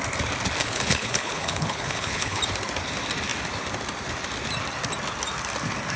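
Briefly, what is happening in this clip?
Model railway train, a diesel locomotive hauling a rake of coaches, running past along the track.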